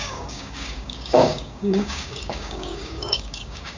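Domestic cats meowing for food: a short meow at the start, then a louder meow that falls in pitch about one and a half seconds in, and a brief one after it. Light clicks and rustles follow near the end.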